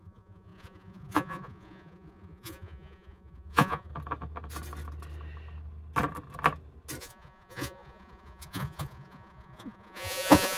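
Metal tongs clicking and tapping against an air fryer basket as fish sticks are lifted out and dropped onto a plate, over a low hum that stops about halfway. Near the end, a loud scraping rush for about a second as the basket slides back into the air fryer.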